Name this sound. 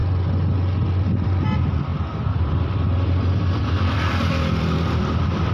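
vehicle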